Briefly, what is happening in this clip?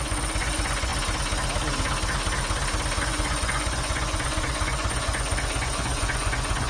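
Isuzu 4BA1 four-cylinder diesel engine running at a steady speed, with an even diesel firing rhythm. It is direct-coupled to a two-stage water pump.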